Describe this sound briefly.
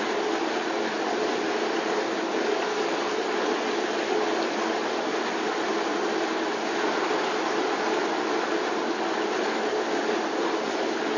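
Steady rushing of water with a pump-like hum, the running water and aeration of a koi holding tank, even and unbroken throughout.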